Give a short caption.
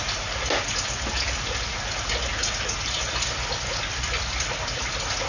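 Water dripping in a kitchen sink, a few faint drips and ticks over a steady low hum.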